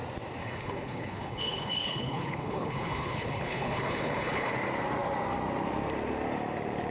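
Small motorcycle engine running and growing slightly louder as it approaches, over steady road noise from riding a bicycle. A brief high double beep sounds about two seconds in.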